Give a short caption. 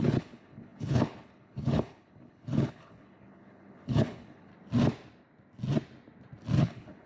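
Tabbouleh being tossed in a bowl with a utensil: irregular scraping and light clinks over a steady low hum.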